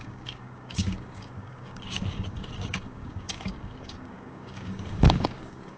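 A squirrel clambering on the camera: its claws scrape and tap on the camera body in quick irregular clicks. About five seconds in there is one heavy knock as the camera is jolted.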